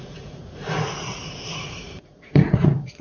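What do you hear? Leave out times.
Kitchen things being handled and set down on a countertop.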